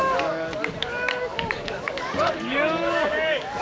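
Several nearby voices talking over one another, spectator chatter at a track meet, with a few sharp clicks in the first half.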